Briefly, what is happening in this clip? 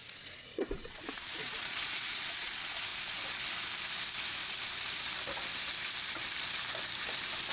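Bacon and diced hash-brown potatoes sizzling as they fry in bacon grease in a skillet, with a spatula clicking and scraping against the pan as they are stirred.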